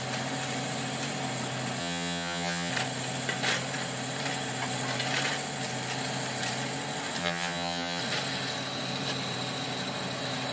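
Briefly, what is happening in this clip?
Excavators' diesel engines running steadily.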